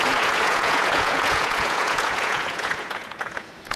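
Audience applauding, the clapping thinning out and dying away in the last second or so, with a few single claps near the end.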